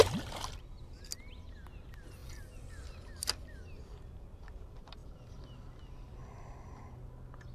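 A splash as a bass is let go and drops back into the lake, about a third of half a second in, followed by quiet outdoor background.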